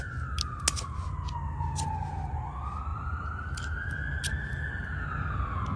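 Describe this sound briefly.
Emergency vehicle siren in a slow wail.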